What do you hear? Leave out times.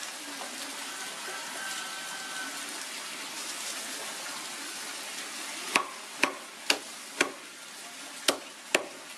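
Meat cleaver chopping roast pork on a round wooden chopping board.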